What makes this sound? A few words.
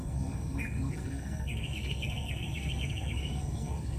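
bird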